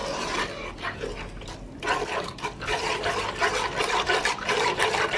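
Metal slotted spoon stirring a thin mixture of powdered milk, starch and water in a nonstick pan to dissolve it: wet sloshing with small scrapes and clicks of the spoon against the pan, getting busier about two seconds in.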